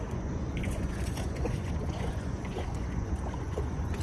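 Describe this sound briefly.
Hooked brown trout splashing and thrashing at the surface of a shallow creek, over a steady rush of water.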